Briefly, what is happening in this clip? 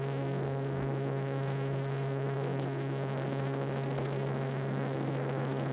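Helicopter in level flight heard from inside the cabin: the engine and rotors make a loud, constant drone, a strong low hum under a wide hiss, unchanging throughout.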